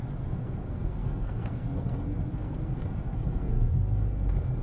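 Car noise heard from inside the cabin: a steady low rumble that grows somewhat louder near the end.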